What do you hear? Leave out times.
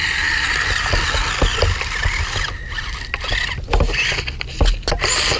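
Losi Micro 1:24 rock crawler's small electric motor and geartrain whining in spurts as it crawls over rocks.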